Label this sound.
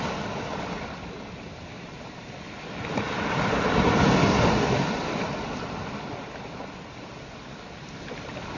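ocean waves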